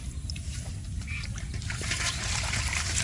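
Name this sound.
water splashing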